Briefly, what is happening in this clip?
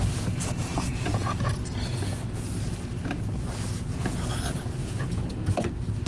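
A cloth rubbing and wiping over the plastic canister and gasket of a Filter Queen Majestic vacuum, with a few sharp clicks and knocks of the plastic parts being handled.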